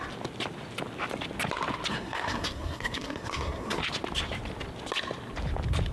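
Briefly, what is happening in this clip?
Doubles pickleball rally.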